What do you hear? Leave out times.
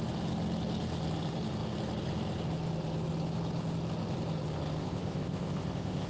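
Supercharged nitro V8 of a front-engine dragster idling steadily.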